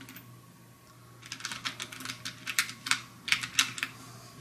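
Metal screwdriver bits clicking and clattering against one another and a plastic compartment organizer as fingers rummage through them: a quick irregular run of small clicks from about a second in until about three and a half seconds in.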